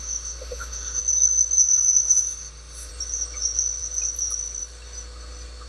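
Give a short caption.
Steel calipers scraping along an ebony pen blank on a lathe mandrel.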